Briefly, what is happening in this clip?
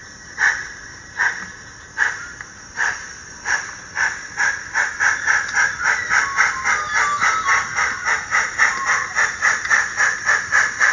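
Simulated steam-exhaust chuffs from an HO-scale model steam locomotive's sound system as it moves off.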